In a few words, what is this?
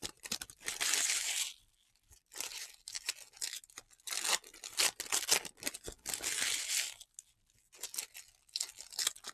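card pack wrapper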